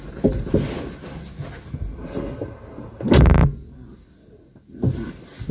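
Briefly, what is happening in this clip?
Several irregular knocks and thumps, like a door or something being handled.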